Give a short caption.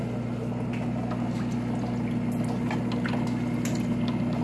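Aquarium water trickling over a steady low electrical hum from the tank equipment, with a few brief knocks and splashes as a hand net works through the water.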